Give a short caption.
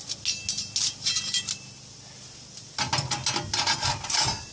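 Thin sheet-steel wood chip box and drawer of a gas smoker being handled: irregular clinks and metal clatter in bunches as the box of wood chips is set into the drawer and the drawer is slid shut.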